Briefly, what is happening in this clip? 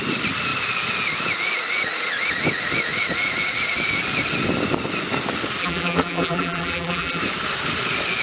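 Electric motor and gear train of an HPI radio-controlled rock crawler whining, the pitch drifting up and down as its speed changes.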